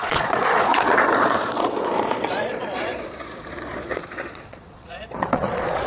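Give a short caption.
Skateboard wheels rolling on concrete, the rolling noise swelling and fading several times as runs come and go. Sharp clacks of the board hitting the ground or an obstacle come several times.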